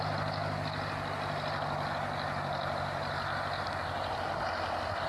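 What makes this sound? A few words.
aircraft engine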